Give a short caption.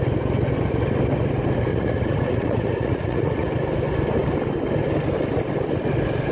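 Motorcycle engine running steadily at cruising speed while riding, with a low, even drone.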